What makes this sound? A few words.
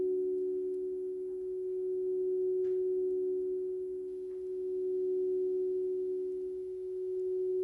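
sine tone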